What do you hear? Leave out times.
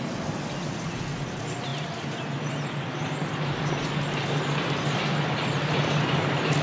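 Steady city traffic rumble with a low hum, gradually getting louder, with faint high bird chirps now and then.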